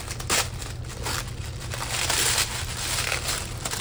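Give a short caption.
Tissue paper crinkling and rustling as a package is unwrapped by hand.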